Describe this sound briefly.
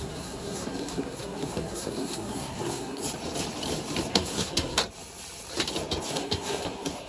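Noodles being stir-fried in a wok over a high gas burner: a metal ladle scrapes and clanks against the wok again and again over the steady rush of the burner flame.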